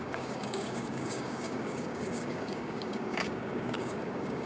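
Stack of baseball trading cards being flipped through by hand, the cards sliding and rubbing against each other, with a few light clicks as edges catch.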